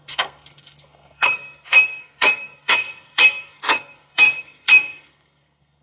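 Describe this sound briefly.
Metal on metal on the steel fifth wheel: scattered light clinks and scrapes.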